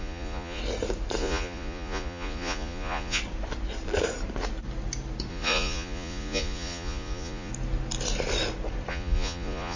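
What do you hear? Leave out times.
Close-miked eating sounds of a person having instant noodle soup.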